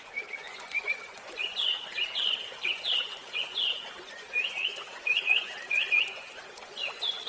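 A songbird singing: quick runs of short chirps, each sweeping downward, repeated phrase after phrase over a steady faint hiss.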